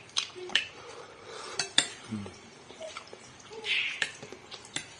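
Metal spoon clinking and scraping against a glass bowl of noodle soup while scooping: several sharp clinks, the loudest about two seconds in, with soft eating sounds between.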